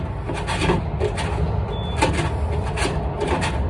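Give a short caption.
The bottom end cap of a telescope pier's storage tube being twisted back on by hand: an uneven run of rasping, rubbing scrapes and small clicks as it turns.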